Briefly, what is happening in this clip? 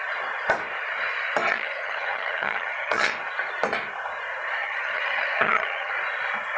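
Shredded cabbage and carrot sizzling in a hot pan while a metal spatula stirs them.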